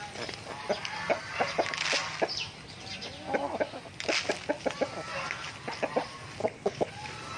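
Chickens in a small flock of hens and roosters clucking, many short clucks in irregular quick runs.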